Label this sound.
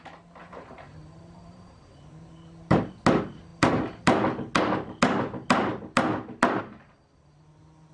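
hammer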